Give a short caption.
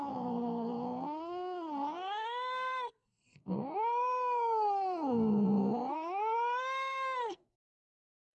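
Domestic cat yowling and meowing: two long drawn-out calls that dip low and rise again in pitch.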